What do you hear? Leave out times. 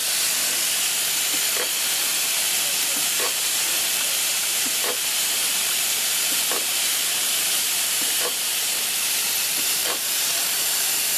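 Drawer-lock parts production machinery (vibratory bowl feeder and automatic machining station) running: a steady, loud, hissing factory din.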